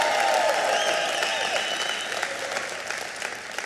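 Congregation applauding, the clapping dying away gradually.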